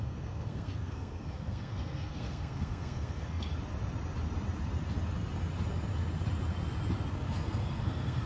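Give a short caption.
Hastings diesel multiple unit 'Thumper' pulling away under full power, its English Electric four-cylinder diesel engine throbbing hard and growing steadily louder as the train gathers speed.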